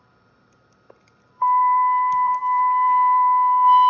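A loud steady beep tone from the Icom IC-400Pro UHF CB radio's speaker, starting about one and a half seconds in, with a second, higher tone joining near the end. The speaker is giving audio again after its loose connector was reseated.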